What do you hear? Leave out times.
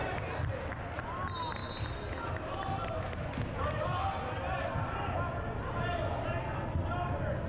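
Basketball game in a large, echoing gym: the ball bouncing on the hardwood court under a steady murmur of indistinct voices from players and spectators, with a few brief high squeaks.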